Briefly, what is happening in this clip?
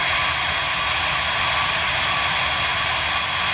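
Business-jet turbofan engines running steadily at low power: an even whine with several high tones over a rushing noise.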